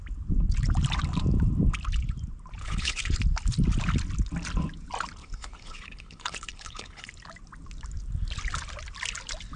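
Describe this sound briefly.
Muddy water and wet mud sloshing and splashing as hands grope through a shallow, drained mud pool for fish.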